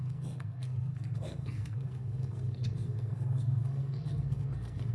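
Baby monkey chewing food close to the microphone: a run of short, irregular clicks over a steady low hum.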